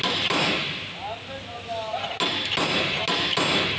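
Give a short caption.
A slide hammer bolted to a Mitsubishi Pajero's front wheel-hub studs strikes steel on steel again and again, working the hub assembly out of the steering knuckle.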